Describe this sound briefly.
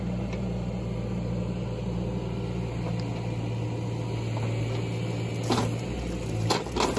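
An engine idling steadily, a low even hum that holds one pitch.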